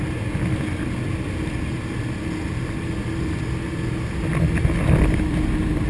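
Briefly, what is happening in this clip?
A high-performance powerboat running flat out at over 100 mph, its engines giving a steady, loud drone with a held tone, over heavy wind and water rush.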